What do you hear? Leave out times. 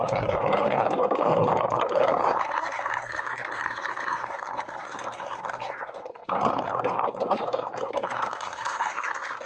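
Small wheels rolling and rattling over a gravel path: a child's bicycle on training wheels towing a small plastic toy wagon.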